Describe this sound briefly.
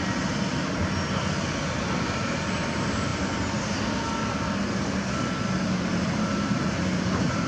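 Diesel excavator engines running steadily.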